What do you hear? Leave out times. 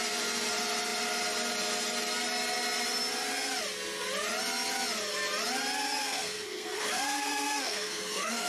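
Walkera Rodeo 110 mini quadcopter's motors and propellers whining steadily in a hover.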